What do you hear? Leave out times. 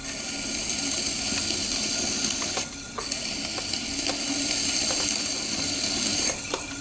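Metal trimming tool shaving clay off the foot of a bowl on a spinning potter's wheel: a steady scraping hiss.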